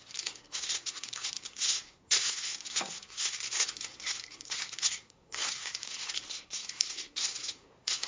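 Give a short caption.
Aluminum foil crinkling and crackling as hands press and crimp it into a glass baking dish: an irregular run of crackles with two short pauses.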